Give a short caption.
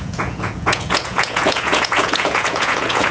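Audience applauding.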